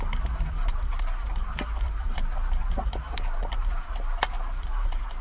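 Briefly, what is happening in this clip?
Underwater ambience over a shallow rocky seabed: a steady low rumble of water movement with many irregular sharp clicks and crackles scattered through it.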